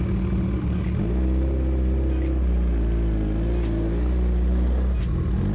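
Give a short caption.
Kawasaki ZX-14R's inline-four engine pulling at low revs while riding slowly.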